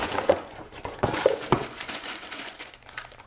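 Lego set packaging, plastic parts bags and paper, crinkling and rustling as it is handled, with a few sharp clicks between about a half and one and a half seconds in.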